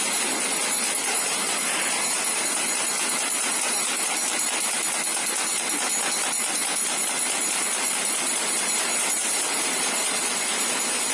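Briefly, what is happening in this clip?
Envelope folder gluer running, its belts and rollers carrying paper blanks through with a steady, even mechanical din.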